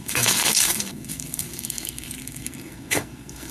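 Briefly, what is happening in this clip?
Teal microfoam slime full of tiny foam beads being stretched, squeezed and pressed by hand: very crunchy, irregular crackling and popping of the beads and air bubbles.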